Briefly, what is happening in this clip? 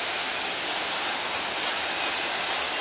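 Freight train of autorack cars rolling past, steel wheels on the rails making a steady rolling noise.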